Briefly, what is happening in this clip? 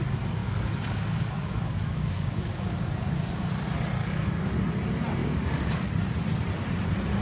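Steady low engine rumble in the background, with a couple of faint clicks.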